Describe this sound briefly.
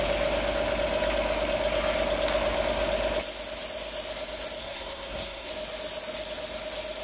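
Compressed-air spray gun spraying paint: a steady hiss over a constant machine hum.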